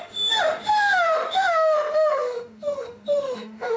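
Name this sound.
dog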